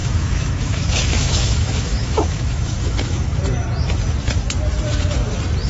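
A monkey gives one short squeal that falls quickly in pitch, about two seconds in, followed by a few fainter squeaks, over a low steady rumble and scattered faint clicks.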